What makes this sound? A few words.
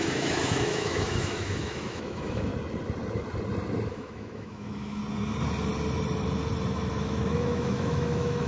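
tractor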